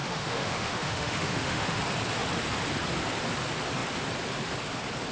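Steady rush of water from a waterfall, starting abruptly just after the start.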